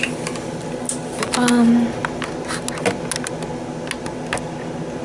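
Camera being handled and zoomed out: scattered light clicks and taps, with one louder knock about halfway through. A brief hum of the voice about one and a half seconds in.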